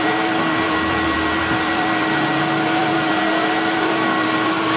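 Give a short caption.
Hot-water carpet extractor running steadily, a constant hum with a high whine over it, as its clear hand tool is drawn across car floor carpet.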